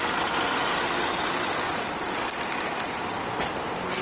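Steady city street noise from passing road traffic, with a few short, sharp clicks in the second half.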